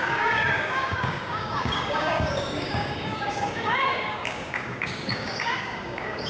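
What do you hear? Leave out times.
Basketball game in a gym: spectators and players talking over one another, with a basketball bouncing on the hardwood floor now and then, echoing in the large hall.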